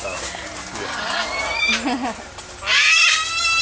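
A macaw gives one loud squawk about three seconds in, lasting about half a second. Quieter voices come before it.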